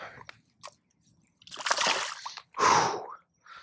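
A bass released back into shallow pond water, splashing twice about two seconds in, the second splash following the first within a second.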